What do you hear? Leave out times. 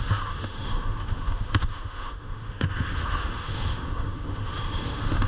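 Wind buffeting the microphone of a skier's camera during a downhill run, a steady low rumble, with skis scraping and chattering over packed snow.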